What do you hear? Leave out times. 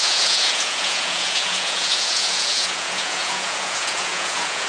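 Heavy rain pouring steadily.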